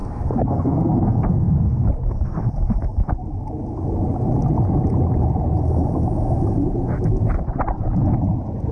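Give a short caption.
Muffled underwater rumble as heard by a camera in a waterproof housing.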